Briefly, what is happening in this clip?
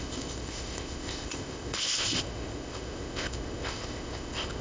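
Foam ink-blending tool dabbed against the edges of a small piece of paper.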